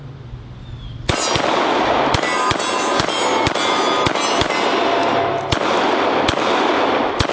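Gen 4 Glock 19 9mm pistol fired at a steady pace, about a dozen shots starting about a second in, roughly one to two a second. Steel targets ring after hits.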